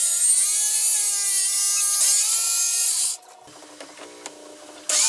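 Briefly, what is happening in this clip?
Electric circular saw running and cutting wooden boards, its motor whine sagging and recovering as the blade bites into the wood. The sound stops suddenly and starts again several times.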